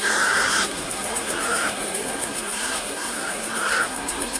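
Pied crows calling: one longer call at the start, then several short calls that rise in pitch, the loudest about four seconds in.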